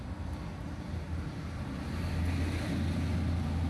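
A coin scraping the coating off a scratch-off lottery ticket: a soft, scratchy hiss that grows stronger about halfway through. A steady low hum runs underneath.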